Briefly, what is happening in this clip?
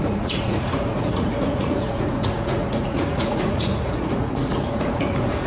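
Close-up mukbang eating sounds: a mouth chewing, with scattered small wet clicks and smacks, over a faint steady hum.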